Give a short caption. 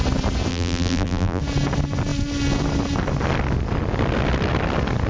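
Electric motors and propellers of a DJI F550 hexacopter, heard from the camera on board: a steady droning tone that wavers slightly in pitch, under heavy wind rush on the microphone.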